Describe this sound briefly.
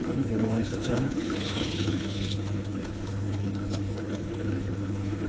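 Potter's wheel motor running with a steady low hum while the wheel spins. Faint wet sounds of hands working soft, sticky clay come through over it.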